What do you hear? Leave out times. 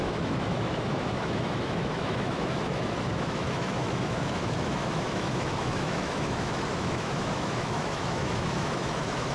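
Small waterfall pouring and splashing onto rock.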